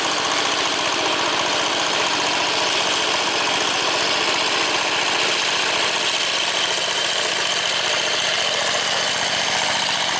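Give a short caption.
Single-cylinder diesel engine of a walk-behind two-wheel tractor running steadily under load as its cage wheels work through flooded paddy mud.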